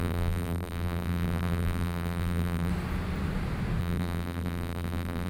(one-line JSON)
{"title": "Linsen N. Rd., Taipei City - walking on the Road", "date": "2014-04-03 11:09:00", "description": "walking on the Road, Construction Sound, Traffic Sound, Walking towards the north direction", "latitude": "25.05", "longitude": "121.52", "altitude": "18", "timezone": "Asia/Taipei"}